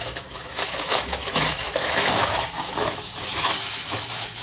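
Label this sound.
aluminium foil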